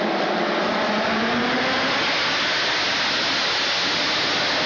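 Pack of racing motorcycles accelerating past on the straight, a dense wall of engine noise that swells about two seconds in as the bikes go by close.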